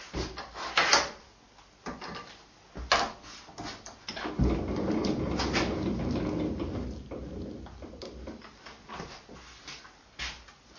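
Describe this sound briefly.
Irregular metallic clicks, knocks and clanks of steel tooling being handled and clamped as a boring bar is set in a lathe's four-way tool post and its screws are tightened with a key.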